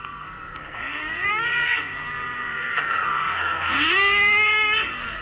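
1/5-scale RC racing motorcycles passing, their small motors rising in pitch as they accelerate and falling as they slow. There are two main surges, one about a second in and a louder one about four seconds in that holds briefly before dropping away.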